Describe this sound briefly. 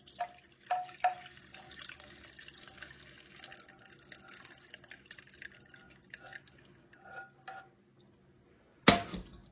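Hot milk curdled with vinegar being poured through a wire mesh strainer into a glass measuring cup: the whey trickles and drips through while the casein curds collect in the mesh, with a few light clinks.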